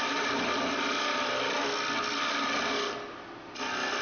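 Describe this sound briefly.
Carbide-tipped 90-degree detailer hollowing the inside of a bowl spinning on a wood lathe: a steady hissing scrape of the cutter shaving wood, cutting smoothly without chatter.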